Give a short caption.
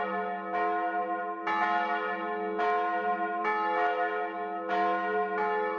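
Full peal of two swinging bronze church bells, heard close up inside the bell tower.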